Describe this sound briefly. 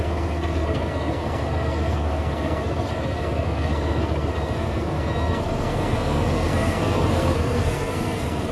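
Scania OmniDekka double-decker bus on the move, heard from the upper deck, its diesel engine and drivetrain running steadily.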